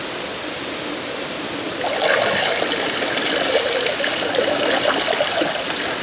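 Water pouring and trickling off a cow moose's muzzle as she lifts her head out of the pond, with light splashing as she wades. It starts about two seconds in, after a faint hiss.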